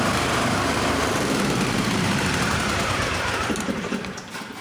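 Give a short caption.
Riding lawn mower's small engine running close by.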